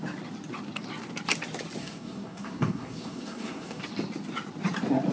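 A dog whimpering faintly, with scattered small clicks.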